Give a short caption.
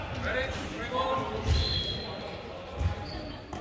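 Volleyball rally in a large echoing sports hall: several sharp smacks of hands on the ball.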